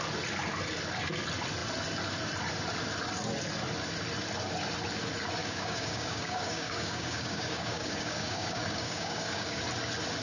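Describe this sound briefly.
Kitchen tap running steadily into a stainless-steel sink, with a few short clicks and knocks.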